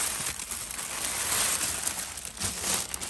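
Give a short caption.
A cardboard shipping box being opened by hand: packing tape cut and torn, cardboard flaps scraped open, and tissue paper and plastic wrapping rustling.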